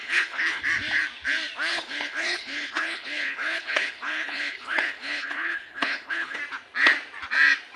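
A flock of ducks quacking continuously, many short nasal quacks overlapping several times a second.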